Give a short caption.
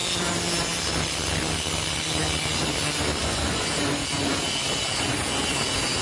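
Angle grinder with a depressed-centre grinding disc running.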